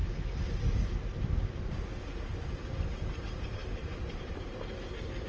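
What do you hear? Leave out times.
Car driving slowly through city traffic: a low, fluctuating rumble of road and wind noise.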